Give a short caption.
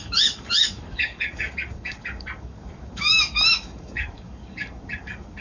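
A bird calling.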